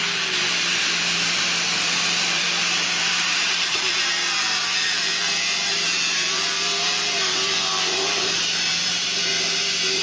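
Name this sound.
air tool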